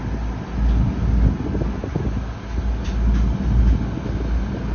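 Wind buffeting the microphone in uneven low gusts over the steady noise of a river tour boat under way.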